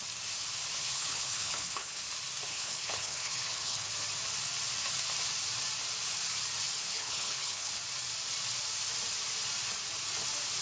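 Thinly sliced pork and fried tofu (atsuage) sizzling steadily in a frying pan as they are stir-fried, with a spatula scraping the pan and a few sharp clicks of utensils on the pan in the first three seconds.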